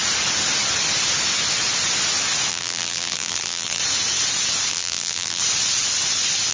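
Aluminium pressure cooker's weighted whistle venting steam in one steady, loud hiss: the cooker is at full pressure.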